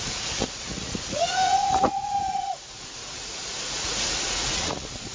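Waterfall rushing, with wind buffeting the microphone and a few thumps. About a second in, a single held note, rising briefly at its start, sounds over the water for just over a second and then cuts off.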